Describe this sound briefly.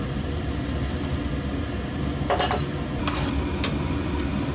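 A metal spoon stirring and scraping squid stir-fry in sauce in a frying pan, with a few sharp clinks against the pan, over a steady low rumble.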